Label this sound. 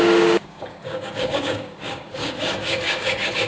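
drill press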